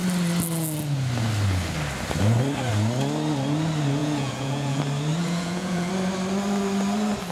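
Mk2 Ford Escort rally car's engine at high revs on a gravel stage. The note falls steeply about one and a half seconds in, then climbs again with several quick rises and dips as the car accelerates away.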